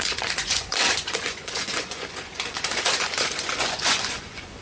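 Packaging being opened by hand: irregular crinkling and rustling with small clicks, and a sharper crackle about a second in.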